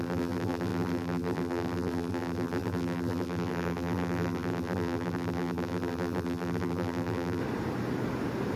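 Fast-flowing river rapids rushing: a steady roar of churning whitewater.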